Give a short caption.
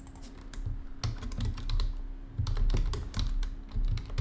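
Typing on a computer keyboard.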